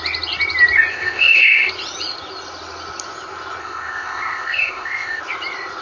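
Small birds chirping and calling over a faint steady hum, played back as the soundtrack of a documentary on a television. A quick trill comes near the start, and the loudest burst of chirps comes about one and a half seconds in. A few softer calls follow about four and a half seconds in.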